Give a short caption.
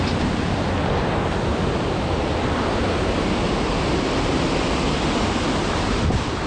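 A waterfall's steady rushing noise.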